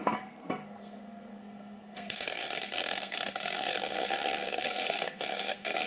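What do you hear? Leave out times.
MIG welder arc crackling steadily as a bead is laid around a seized wheel bearing race inside a truck hub, so that it shrinks and comes loose.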